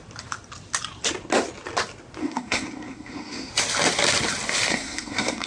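Crinkly plastic snack-chip bags being handled: a few sharp crackles in the first half, then a longer rustle near the end as a bag is picked up.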